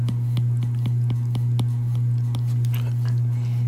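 Stylus tip tapping on a tablet's glass screen while drawing a dashed line stroke by stroke, about four light clicks a second, over a steady low electrical hum.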